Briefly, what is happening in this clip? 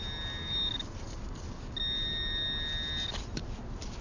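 A handheld metal-detecting pinpointer sounding off over a buried metal target.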